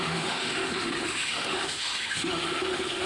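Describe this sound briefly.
Raw chicken pieces being washed by hand in a pot of water: water splashing and sloshing as the pieces are rubbed and turned.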